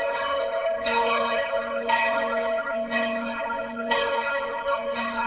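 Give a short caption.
Church bells pealing: bells struck over and over in an irregular stream, their tones ringing on and overlapping between strokes.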